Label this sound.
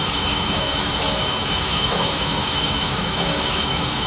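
hiss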